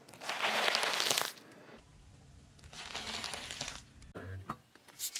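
A car tyre rolling over a pile of chopped lettuce, the leaves crunching and tearing, loudly once and then more softly. Near the end, a burst of sharp cracks as a tyre crushes small hard round objects.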